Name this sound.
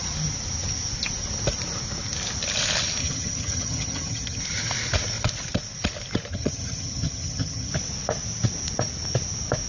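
mortar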